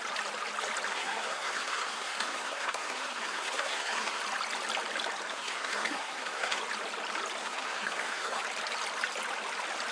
Small river Krokslis ruuning into Rubikiai lake
Utenos apskritis, Lietuva, 1 May